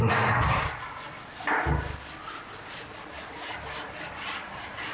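Whiteboard duster wiping marker off a whiteboard in quick back-and-forth strokes: a faint rhythmic scrubbing, about four strokes a second, with two louder strokes in the first two seconds.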